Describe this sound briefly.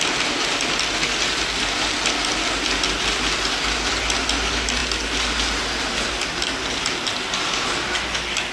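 HO-scale model train coaches rolling along the track, a steady rattling of small wheels with many quick, irregular clicks and a low hum underneath.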